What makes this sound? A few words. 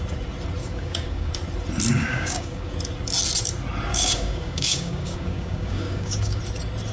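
parts handling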